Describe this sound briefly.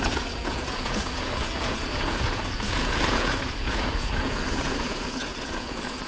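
Mountain bike riding down a dirt trail: tyre noise and rumble over the ground, with frequent knocks and rattles from the bike over bumps.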